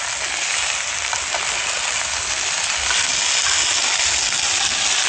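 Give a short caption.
Burger patties sizzling loudly as they fry in a pan.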